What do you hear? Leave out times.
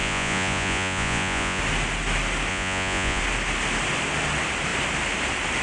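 Heavy tropical downpour: a dense, steady hiss of rain falling.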